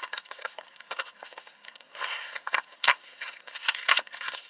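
Cardboard shipping box being cut open with a utility knife and unpacked: packing tape slit, flaps folded back and paper packing rustling, in a quick run of scratches, clicks and crinkles.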